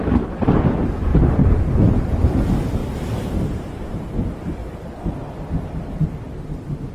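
A sudden crash of thunder, then rolling rumbles that die away over about five seconds.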